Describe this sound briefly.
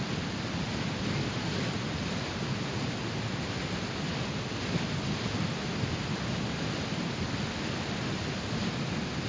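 Whitewater rapids of a swollen river rushing over rock ledges: a steady, unbroken rush of churning water.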